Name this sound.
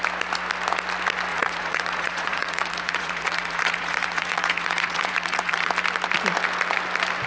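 audience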